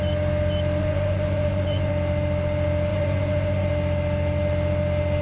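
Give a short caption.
Broderson carry deck crane's engine running steadily at idle, heard from inside the cab.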